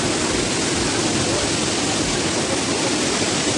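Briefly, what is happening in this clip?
Steady rush of a waterfall and white-water mountain stream pouring over rocks, an even roar with no break.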